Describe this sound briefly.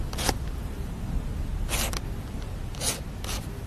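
Fingers rubbing and gripping the rubber eyecup and eyepiece barrel of a spotting scope: short scraping rubs that come in irregular groups.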